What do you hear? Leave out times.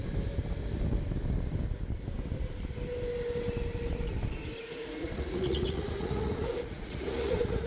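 Electric indoor go-kart motor whining as the kart drives. The pitch rises as it speeds up and dips as it slows, again and again through the corners, over a low rushing noise.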